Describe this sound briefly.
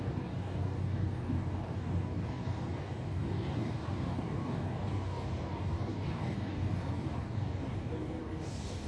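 Cummins ISL9 diesel engine of a 2011 NABI 40-SFW transit bus running steadily, heard from on board.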